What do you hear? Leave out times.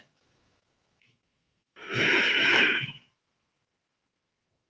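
A woman breathing deeply and audibly through a held yoga side-bend stretch.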